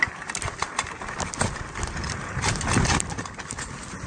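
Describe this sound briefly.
Mountain bike rattling and knocking as it rolls over a rough dirt trail, with tyre noise on the dirt.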